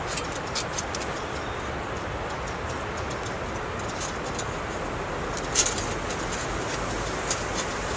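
Thin titanium plates of a folding wood-burning stove clicking and scraping as they are slotted together, with a few sharp clicks and the loudest about five and a half seconds in, over a steady background hiss.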